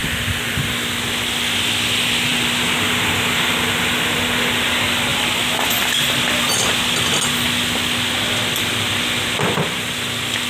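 Steady hiss with a low hum under it, and a few light metallic clinks and knocks from metal parts being handled on a car's front suspension, mostly from about five and a half seconds in.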